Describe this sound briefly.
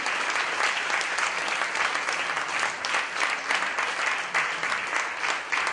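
A crowd clapping.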